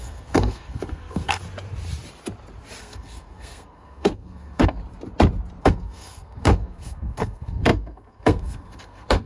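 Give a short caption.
A gloved hand thumping a VW Golf Mk6's interior door panel to snap its plastic retaining clips into the door.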